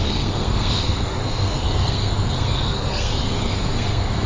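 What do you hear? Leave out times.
Bushland ambience: a steady high-pitched insect drone with repeated short bird calls over it, and a low rumble of wind.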